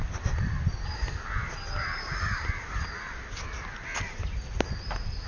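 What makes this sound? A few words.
crow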